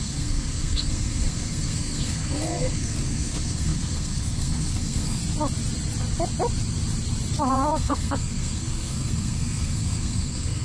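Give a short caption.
Hens clucking now and then as they forage on grass.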